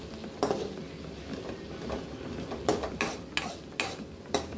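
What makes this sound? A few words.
stirring pan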